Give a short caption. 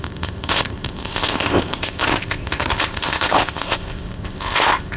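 Boots stepping on thin sheets of ice over grass, the ice cracking and crunching underfoot in irregular clusters of sharp crackles with each step.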